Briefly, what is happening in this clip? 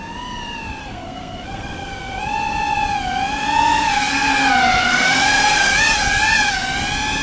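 GEPRC CineLog35 FPV cinewhoop drone in flight, its motors and propellers making a buzzing whine whose pitch rises and falls with the throttle.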